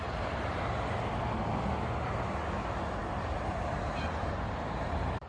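Steady rush of road traffic: tyre and engine noise of cars passing on a busy road. It starts abruptly just after the start and cuts off suddenly near the end.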